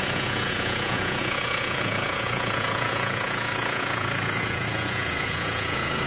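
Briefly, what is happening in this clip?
Cordless reciprocating saw running steadily, its blade sawing through the inlet pipe of a catalytic converter.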